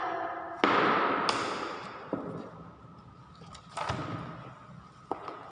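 A handful of sudden knocks and thuds, the loudest about half a second in and the others spread through the rest, each ringing on and fading in a reverberant room.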